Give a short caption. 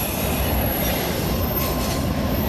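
Norfolk Southern freight train rolling by, a steady rumble of wheels on rail with high-pitched wheel squeals that come and go.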